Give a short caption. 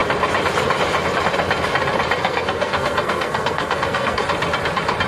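Shantui SD22F crawler bulldozer's diesel engine running under load as it works its blade through snow and gravel.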